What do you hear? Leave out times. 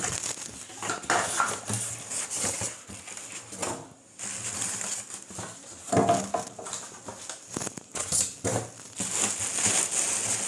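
Plastic wrapping crinkling and rustling as it is handled, with cardboard box flaps and packing pieces rubbing and knocking in irregular bursts of handling noise.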